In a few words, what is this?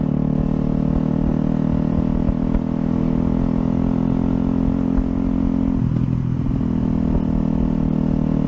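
motorcycle engine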